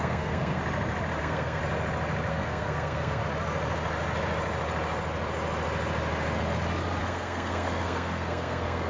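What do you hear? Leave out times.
Vintage tractor engine running steadily at low speed, pulling a loaded float trailer past.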